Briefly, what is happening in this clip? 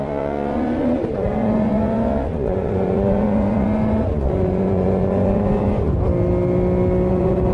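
Triumph Trident 660's inline three-cylinder engine and exhaust, heard from the bike while riding. It cruises steadily with small throttle changes.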